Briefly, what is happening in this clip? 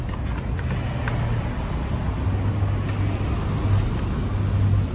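A motor vehicle passing in the street.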